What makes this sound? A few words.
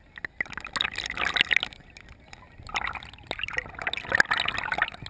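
water splashing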